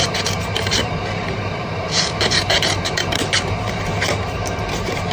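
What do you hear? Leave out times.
Scissors cutting strips into a small piece of white cardstock: faint snips in a few short runs, with a couple of sharper single clicks.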